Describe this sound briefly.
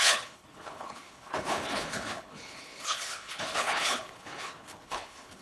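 Irregular clatter and knocking of hard objects being handled, in a string of short noisy bursts spaced unevenly.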